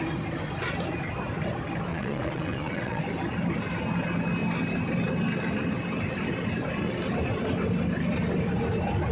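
Diesel dumper truck's engine running steadily under way, with road noise, heard from inside the cab. There is a single faint click about half a second in.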